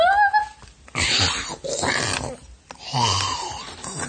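A person voicing zombies: a short high-pitched cry, then three breathy, rasping groans.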